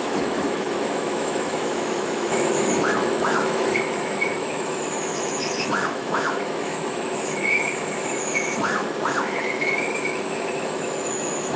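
CNC lathe deep-hole drilling a 5.5 mm hole into a spinning metal bar under coolant: a steady hum and a high, thin whine that dips in pitch now and then. About every three seconds comes a pair of short scraping sounds as the drill pecks in and out to clear chips.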